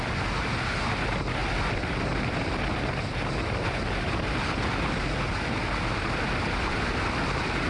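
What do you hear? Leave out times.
Car at speed on a race track: engine and road noise under heavy wind buffeting on the microphone.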